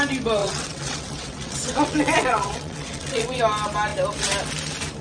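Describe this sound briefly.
A steady low hum under plastic rustling and handling sounds as a bag of bell peppers is moved about on a counter.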